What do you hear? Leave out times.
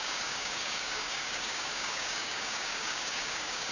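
Steady rain falling: an even, unbroken hiss of many drops, with no single drops or gusts standing out.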